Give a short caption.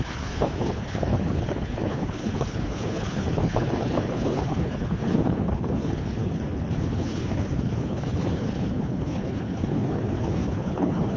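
Steady wind buffeting the microphone on a moving inflatable boat, with water rushing and splashing past.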